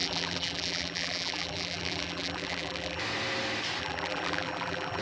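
Keg washer spray heads jetting water inside inverted clear acrylic cylinders: a loud, steady hiss of spraying water. A low hum comes in about four and a half seconds in.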